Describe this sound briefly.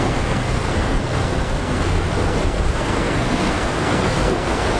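Choppy sea and surf washing in the inlet, with wind buffeting the microphone. Underneath, a passing boat's engine makes a steady low hum.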